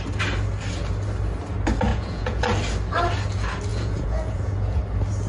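Domestic cat giving a few short meows, about one to three seconds in, over a steady low room hum.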